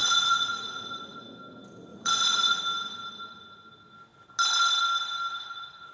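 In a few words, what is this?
bell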